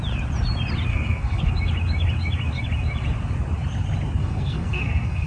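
Many small birds chirping, with short, quick calls overlapping throughout, over a steady low rumble.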